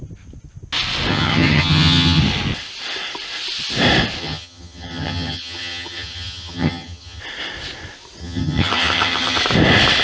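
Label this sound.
paramotor engine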